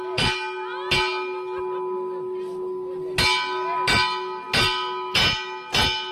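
Temple bell rung repeatedly by hand, each stroke ringing on into the next. Two strokes come, then a pause of about two seconds, then a steady run of strokes a little over half a second apart.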